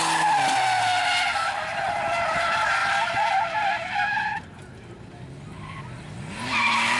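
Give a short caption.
Nissan Z31 300ZX drifting.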